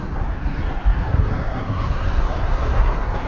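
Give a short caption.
Highway traffic passing below.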